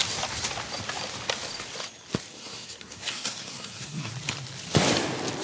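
Footsteps of two people running through long grass, rustling and thudding, fading over the first two seconds; a single sharp click a little past two seconds in, and louder rustling from about five seconds in.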